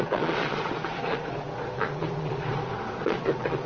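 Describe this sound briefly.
Hands handling a boxed album on bubble wrap: scattered taps, scrapes and plastic crinkles.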